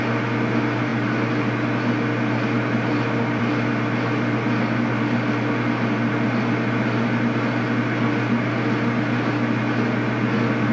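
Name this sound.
metal lathe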